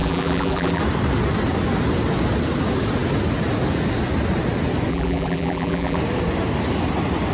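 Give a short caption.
Steady rush of ocean surf breaking in long lines along a sandy beach, heard as an even roar of white water.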